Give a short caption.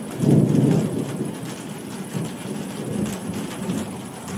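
Thunder rumbling over steady heavy rain.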